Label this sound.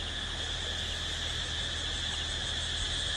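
insects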